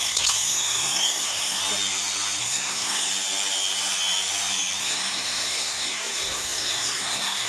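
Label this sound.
angle grinder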